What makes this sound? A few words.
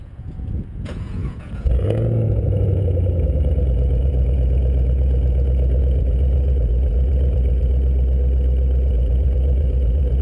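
car engine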